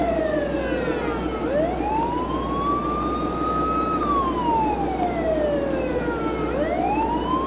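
Boat siren wailing, sliding slowly down in pitch, rising again about one and a half seconds in, holding, then falling and rising once more near the end, over a steady rumble.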